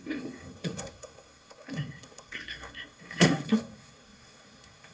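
Scattered metal clinks and knocks from a mounting plate and its bolts being handled and fitted against a tractor's hydraulic loader control valve. The loudest is a pair of knocks a little past the middle.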